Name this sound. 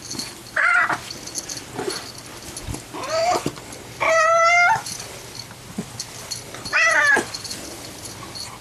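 cat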